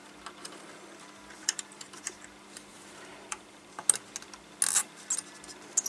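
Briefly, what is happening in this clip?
Small scattered clicks and ticks of a thin wire lead being bent and threaded through a solder tag on a tube radio's metal chassis.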